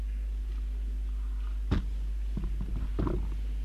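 Steady low electrical hum on the old concert recording, broken by one sharp knock about two seconds in and a few softer knocks and shuffles a second later, as of a pianist settling at the piano bench before playing.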